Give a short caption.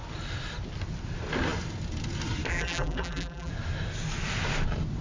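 Hands working dry rub into a raw beef brisket and lifting and shifting it on a metal sheet pan: soft rubbing and rustling handling noises.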